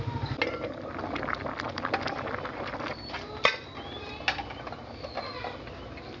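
Scattered light clinks and knocks of small hard objects being handled, with a sharper knock about three seconds in.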